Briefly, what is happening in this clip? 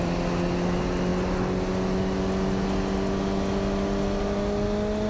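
Motorcycle engine pulling away and riding.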